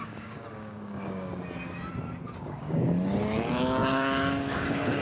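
BMW drift car engine: the revs sag away over the first few seconds, then climb sharply about three seconds in and are held high.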